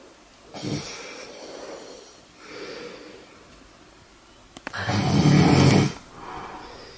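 A sleeping baby breathing with soft snores: three slow breaths, the loudest one about five seconds in.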